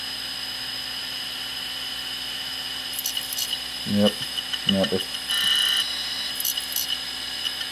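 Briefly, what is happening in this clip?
Quantum ProDrive ELS hard drive with its cover off, the spindle running with a steady high whine.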